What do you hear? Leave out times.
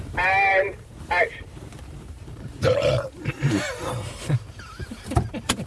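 Men's voices making short, loud non-word vocal sounds and laughing.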